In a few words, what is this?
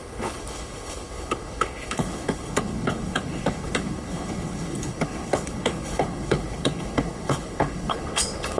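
hatchet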